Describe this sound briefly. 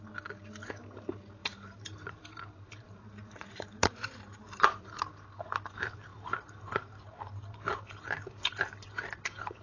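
Biting and chewing pieces of baked clay pot.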